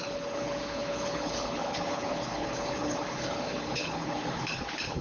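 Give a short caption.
Spoons and forks clinking and scraping on ceramic dinner plates, several short sharp clicks scattered through, over a steady hum with a couple of held tones.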